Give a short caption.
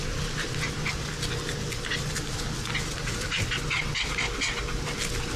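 Border collie puppy panting as it tugs at a rope toy.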